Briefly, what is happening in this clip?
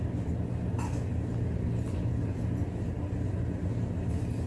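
A steady low hum with several even tones, like an appliance or machine running.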